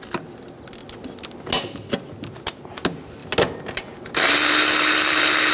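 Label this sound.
power ratchet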